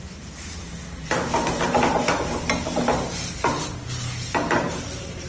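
Spaghetti in sauce sizzling as it is stirred and tossed in a hot stainless steel frying pan. A burst of sizzling and scraping starts about a second in, followed by two short, sharp sizzles as the pasta is tossed.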